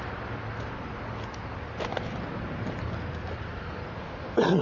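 A single short, loud cough close to the microphone near the end, over a faint steady low hum.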